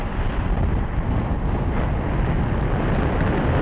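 Wind buffeting the microphone in a loud, steady low rumble over water rushing along the hull of a sailing yacht under way at about 6 knots.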